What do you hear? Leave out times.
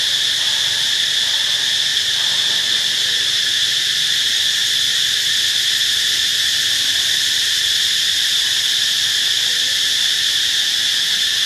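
Steady, high-pitched chorus of forest insects droning without a break.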